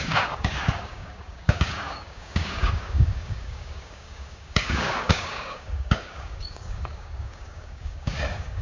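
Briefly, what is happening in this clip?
Shotgun shots at a driven pheasant shoot: many sharp reports at irregular intervals, some close together, over a steady rushing background.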